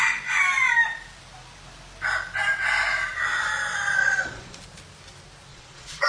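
Roosters crowing: two crows of about two seconds each, then a much louder crow starting near the end.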